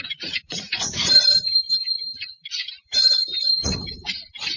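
A small shop-door bell rings twice, about a second each time, as the door is opened and shut, with small clicks around it and a low knock about four seconds in.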